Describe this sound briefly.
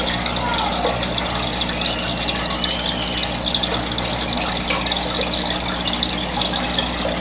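Aquarium filter and aeration running: a steady trickle and bubble of water, with a low mechanical hum underneath.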